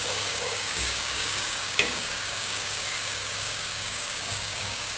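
Powdered spices sizzling steadily in hot oil in a metal pot as a wooden spoon stirs them in, the masala beginning to fry. Two light knocks of the spoon against the pot come about one and two seconds in.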